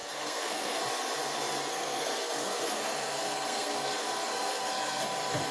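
Warner & Swasey M4630 ram-type turret lathe running under power, its headstock and spindle giving a steady whir with a faint steady whine over it.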